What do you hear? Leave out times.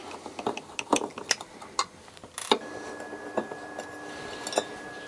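Hand screwdriver backing small screws out of a solar charge controller's solid metal enclosure, giving scattered small metallic clicks and clinks as the screws turn, come loose and are set down.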